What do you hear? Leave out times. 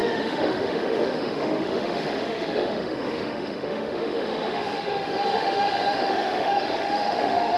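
New York City subway train running along the platform.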